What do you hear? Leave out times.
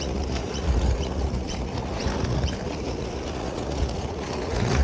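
Inline skate wheels rolling steadily over an asphalt path, with wind buffeting the microphone as an uneven low rumble throughout.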